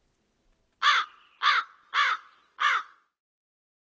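A crow cawing four times in a row, starting about a second in, each caw harsh and short and a little over half a second apart.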